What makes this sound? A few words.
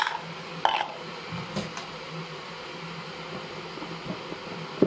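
dishes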